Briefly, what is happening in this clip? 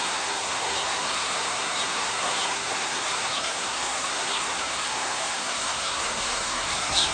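Steady rush of a fast, flood-swollen river.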